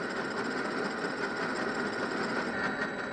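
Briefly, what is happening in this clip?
A few light clicks and knocks, two of them sharper with a brief ring.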